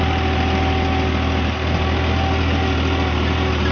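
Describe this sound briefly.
Farmtrac 45 tractor's three-cylinder diesel engine running steadily under load while it pulls a harrow through dry soil, heard from the driver's seat.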